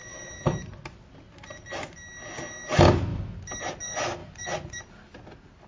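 Cordless drill driving screws into wood, its motor whining in several short runs that start and stop, with a few clicks and one loud thump about two and a half seconds in.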